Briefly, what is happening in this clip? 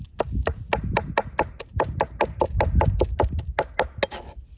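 Chef's knife rapidly chopping ripe tomatoes on a wooden cutting board.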